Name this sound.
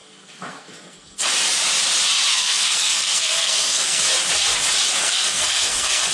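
running water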